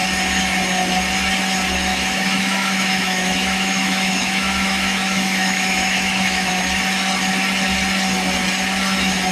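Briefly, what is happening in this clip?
Happymixx 950-watt blender motor switching on and running hard, chopping beetroot chunks in its jar.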